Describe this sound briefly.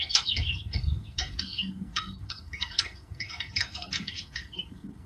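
Small songbirds chirping and twittering faintly.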